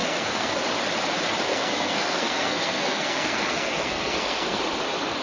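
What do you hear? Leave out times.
Fast river water rushing and churning over rapids around the stumps of old bridge piles: a steady, even rush of white water.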